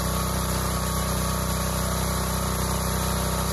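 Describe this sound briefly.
Small gasoline engine of a hydraulic log splitter running steadily while the ram is worked to split logs.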